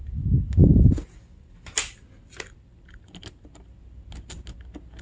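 Low rubbing and pressing noise of a carburetor being worked into its rubber boot, about a second long just after the start. Then scattered light metallic clicks and ticks as a screwdriver is set against the boot's hose clamp.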